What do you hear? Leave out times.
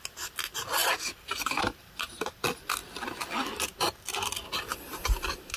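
Scissors cutting through black card stock around a butterfly shape, in runs of short, quick snips with brief pauses between them.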